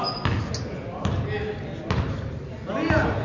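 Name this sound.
basketball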